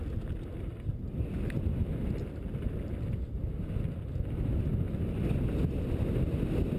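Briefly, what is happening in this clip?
Steady wind buffeting on a helmet-mounted GoPro's microphone, mixed with the rumble of a downhill mountain bike's tyres on a dirt and gravel trail at speed. The noise dips briefly a few times.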